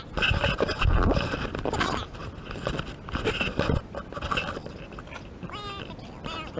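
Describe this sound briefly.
Storage shed doors being pulled open, with a string of knocks, clatters and scraping, mixed with handling noise from a handheld camera.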